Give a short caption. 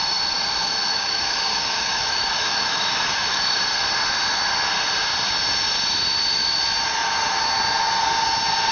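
Ilyushin Il-76 freighter's four Soloviev D-30KP turbofans running at taxi power, a steady jet whine over a rushing hiss.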